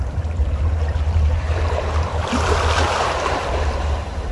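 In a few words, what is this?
waves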